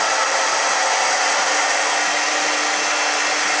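Hand-held hair dryer running steadily through a round-brush blow-dry: an even rush of air with a steady low hum beneath it.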